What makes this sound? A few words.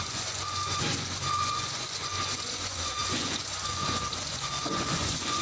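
truck reversing alarm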